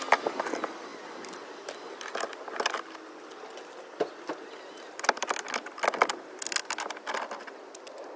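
Light metallic clinks and rattles in several short bursts, with quiet gaps between: metal tools, bolts and tow bar parts being handled while fitting a tow bar at the car's rear frame rail.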